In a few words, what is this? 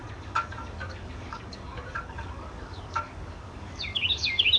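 bird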